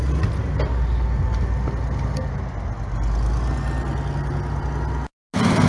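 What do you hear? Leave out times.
Dresser 560 wheel loader's big International diesel engine running steadily.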